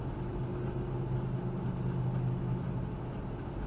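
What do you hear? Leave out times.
Semi truck's diesel engine running steadily at highway speed, with road and wind noise, heard from inside the cab.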